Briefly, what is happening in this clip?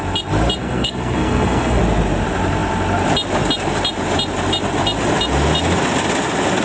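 Kubota DC93 rice combine harvester running steadily as it cuts and threshes rice.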